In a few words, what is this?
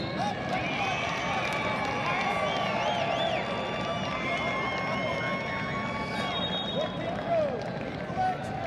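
crowd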